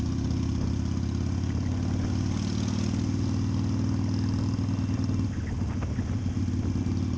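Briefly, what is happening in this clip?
Harley-Davidson V-twin motorcycle engine running under way, heard from a helmet-mounted camera over a steady rush of wind noise.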